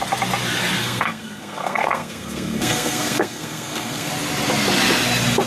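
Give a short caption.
Pieces of wood being handled and knocked together: scrapes and light taps early on.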